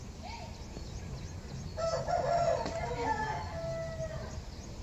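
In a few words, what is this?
rooster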